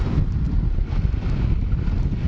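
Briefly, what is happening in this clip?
Steady wind rumble on a microphone taped inside a rider's helmet while riding a big-bore Taotao Zummer 50cc scooter, with the scooter's engine running underneath.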